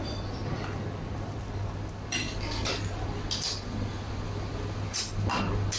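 Spoon and fork clinking against a ceramic plate of rice: about seven sharp, separate clicks, most of them in the second half. A faint steady low hum runs underneath.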